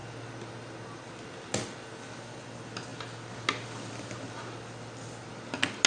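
Printer packaging and parts being handled during unboxing: a few sharp knocks and clicks, spaced apart, the loudest cluster near the end, over a steady low hum.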